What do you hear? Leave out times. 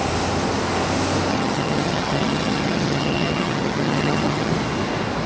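Steady diesel engine noise from harbour dredging machinery, an excavator working on a barge beside a workboat, mixed with water and wind noise.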